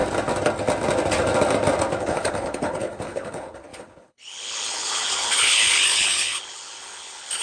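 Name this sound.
angle grinder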